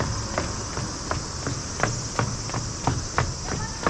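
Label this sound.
footsteps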